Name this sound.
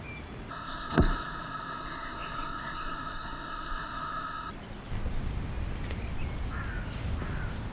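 crack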